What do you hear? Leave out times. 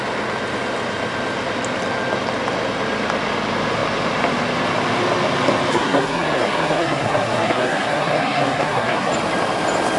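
Diesel engines of Scania and MAN semi-trucks running as the tractor-trailers drive slowly across a gravel lot: a steady drone with no sudden events.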